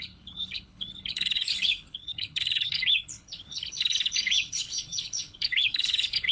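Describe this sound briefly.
Female ashy tailorbird (prenjak kepala merah) calling: bouts of rapid, sharp, high chattering notes broken by short pauses, a call used to lure other birds.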